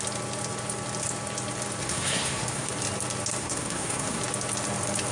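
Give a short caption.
Oil gently sizzling with scattered small crackles around a rice-paper and egg pancake frying in a pan on turned-down heat, over a faint steady hum.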